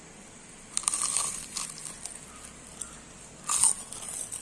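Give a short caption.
Biting into and chewing a crisp fried urad dal vada (uzhunnu vada).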